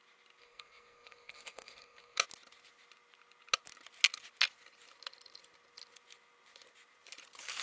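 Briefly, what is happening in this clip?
Workbench handling sounds as a circuit board is desoldered and turned over by hand: scattered sharp clicks and taps.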